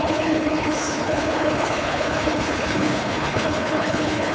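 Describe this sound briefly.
Double-stack intermodal freight train's cars rolling past, a steady rumble of steel wheels on rail under a steady hum, with short high wheel squeals now and then on the curve.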